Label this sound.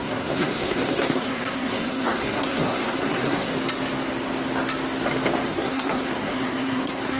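wok frying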